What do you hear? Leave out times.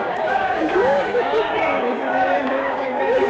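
A crowd of many voices talking and calling out at once, loud and overlapping, with no single voice standing out.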